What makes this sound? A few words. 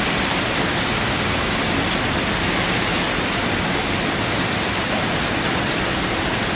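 rain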